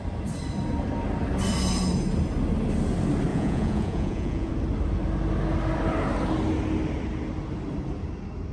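GWR Class 158 diesel multiple unit passing close by at speed: engine and wheel rumble swells as it draws level and fades as it goes. Two short high squeals come about a half and one and a half seconds in.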